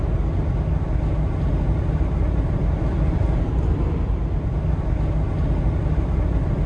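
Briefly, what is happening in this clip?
Road and engine noise heard inside a Ford F-150 pickup's cab while driving: a steady low rumble.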